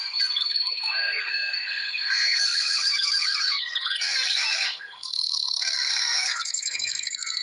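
Many songbirds singing and calling at once: overlapping clear whistles, short warbling phrases and fast, wavering trills, with a high rapid trill near the end.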